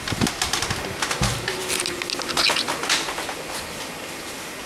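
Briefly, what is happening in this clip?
Irregular clicks, knocks and rattling scrapes of a door and wooden cabinet doors and drawers being handled and opened.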